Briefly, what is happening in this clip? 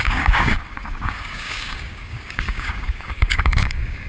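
Shallow seawater surging and splashing over shoreline rocks.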